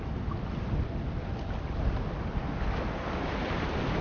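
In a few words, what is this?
ocean waves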